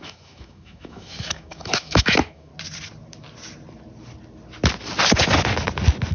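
Handling noise: a few sharp knocks about two seconds in, then a couple of seconds of scraping rustle against the microphone.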